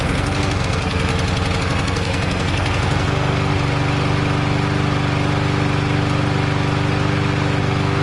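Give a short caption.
Yard Machines MTD push mower's single-cylinder Briggs & Stratton 550EX auto-choke engine, running after a pull start.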